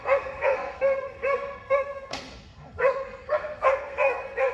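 A dog barking over and over in short, evenly pitched barks, about three a second, with a brief pause a little past the middle.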